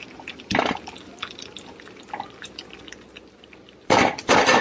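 Thick homemade tomato pizza sauce simmering in a stainless steel frying pan, its bubbles popping with scattered small plops and spatters, one louder pop about a second in and a quick run of louder splutters near the end. The sauce is being reduced on low heat until its water cooks off and it turns thick.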